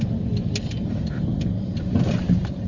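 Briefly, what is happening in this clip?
Road and engine noise of a car driving slowly in traffic, heard from inside.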